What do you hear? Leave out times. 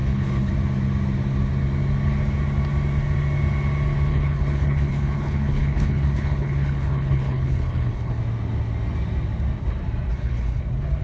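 Car engine running steadily with road and tyre rumble, heard from inside the car as it drives along a narrow paved road.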